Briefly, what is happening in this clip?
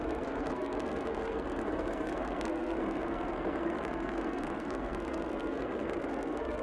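Airbus A380's four Rolls-Royce Trent 900 jet engines running at taxi power as the airliner taxis past: a steady jet whine with several humming tones that drift slowly in pitch.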